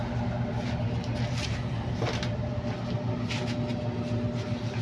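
Steady low mechanical hum from a running motor or machine, with a few soft knocks and rustles about one and a half, two and three and a half seconds in.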